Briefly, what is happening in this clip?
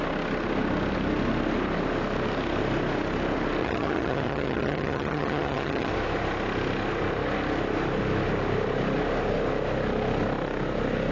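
Helicopter hovering low and manoeuvring in to land, its rotor and turbine running steadily, with a faint high turbine whine over the rotor noise.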